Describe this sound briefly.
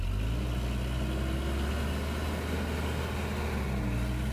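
Sonalika DI-750 III RX tractor's diesel engine working hard as it drags a heavily loaded trolley through deep mud, its revs rising and falling.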